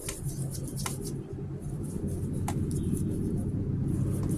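Palm rolling a ball of bread dough in circles on a silicone baking mat: a soft, uneven rubbing over a steady low hum, with a few light ticks.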